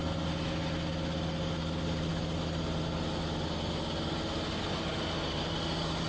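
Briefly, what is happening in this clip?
Cable tray roll forming machine running: a steady mechanical hum made of several constant tones with a light hiss over it, and no knocks or strikes.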